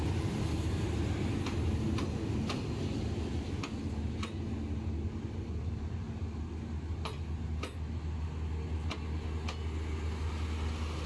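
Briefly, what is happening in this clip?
Diesel train engine running with a steady low drone, with scattered sharp metallic clicks and knocks over it.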